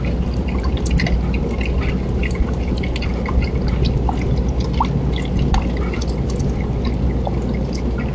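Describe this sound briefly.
Rain falling: a steady rushing noise with many scattered drips ticking close by.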